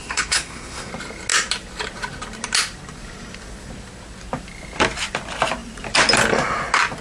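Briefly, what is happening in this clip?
Small steel parts clicking and scraping in a Mossberg 500 shotgun receiver as the shell stops are worked back into place by hand: irregular clicks and light knocks.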